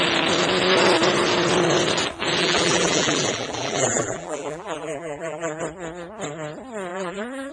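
A man's loud, raspy cry of pain that turns about four seconds in into a wavering, sobbing wail, which breaks off near the end.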